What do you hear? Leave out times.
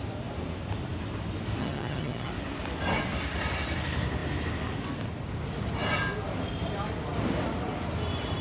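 Brief snatches of indistinct voices over a steady low background rumble.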